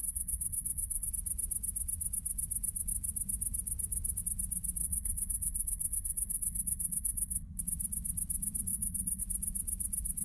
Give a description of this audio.
lonely cricket at night, aircraft crossing. Since some years, aircrafts from/to Frankfurt can be heard all the time due to increased traffic and cheap fares, (Sony PCM D50, Primo EM172)